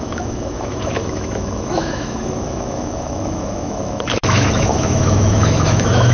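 A steady high-pitched insect chorus, with faint small water sounds. About two-thirds of the way through there is a sharp click, then everything is louder and a low hum joins in.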